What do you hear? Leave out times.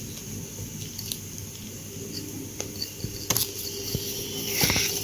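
Small tortoise biting and tearing dandelion leaves with its beak: faint, irregular crunchy clicks and snips of chewing.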